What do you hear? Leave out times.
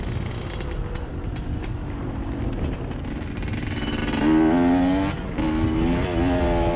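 GPX dirt bike engine running under throttle, revving up in repeated rising bursts and dropping back as the rider works through the trail.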